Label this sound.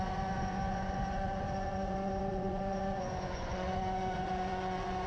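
moped engine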